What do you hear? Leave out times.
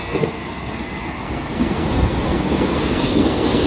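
Freight train rolling past, its wheels clicking over the rail joints in a steady clatter.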